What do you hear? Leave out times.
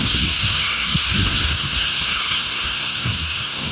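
Steam locomotive starting away with its train, steam hissing steadily from the open cylinder drain cocks, over an uneven low rumble.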